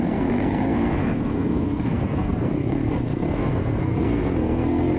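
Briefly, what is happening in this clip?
Yamaha dirt bike engine heard from on board while it is ridden hard, its note rising and falling continuously with throttle and gear changes.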